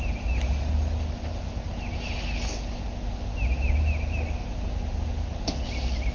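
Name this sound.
bird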